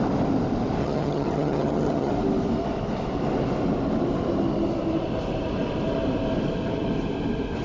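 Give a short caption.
MTR K-train (Hyundai Rotem electric multiple unit) pulling into an underground station platform, a steady rumble of wheels and running gear.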